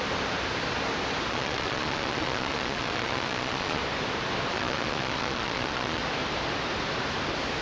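Steady rush of water, slightly louder near the end.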